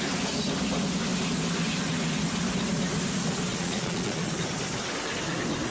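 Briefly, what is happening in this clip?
Steam locomotive whistle.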